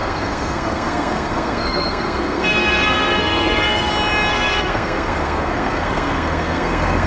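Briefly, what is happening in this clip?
Road traffic passing steadily.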